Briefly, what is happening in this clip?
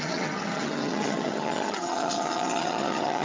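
GT3 race car engines running hard at trackside, their pitch stepping up and down with gear changes.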